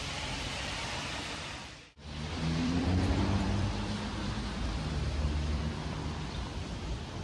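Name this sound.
vehicle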